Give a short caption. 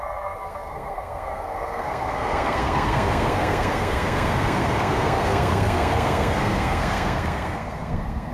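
A CrossCountry Class 220/221 Voyager diesel multiple unit pair running through the station.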